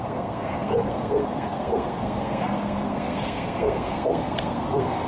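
A pigeon cooing: short low hoots in phrases of a few notes, about half a second apart, with a pause of about two seconds between phrases, over steady outdoor background noise.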